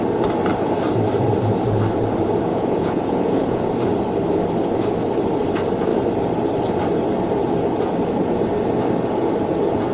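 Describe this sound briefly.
Ultrasonic mist maker discs in a tub of water atomizing it.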